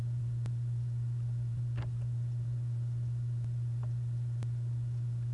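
Steady low electrical hum, one deep unbroken tone, with a few faint clicks scattered through it.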